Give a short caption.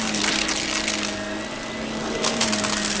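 Vacuum cleaner running with a steady motor hum while sucking up crunchy debris, which crackles and rattles through it in repeated surges.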